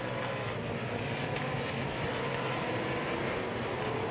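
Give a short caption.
Several V8 Supercars' 5-litre V8 racing engines running hard as the cars pass in close company. The engine notes rise and fall through gear changes.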